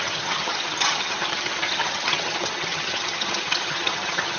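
A thick mẻ (fermented rice) and egg mixture sizzling and bubbling steadily in a frying pan on a gas burner, with small crackling pops. One sharp click comes near the end.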